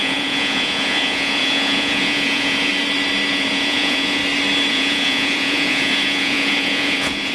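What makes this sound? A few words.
vacuum cleaner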